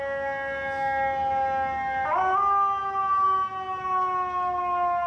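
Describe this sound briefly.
A fire truck's mechanical siren slowly winds down in a long falling wail.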